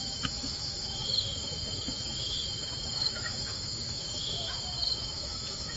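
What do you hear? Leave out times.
Insects shrilling steadily in a high, even chorus.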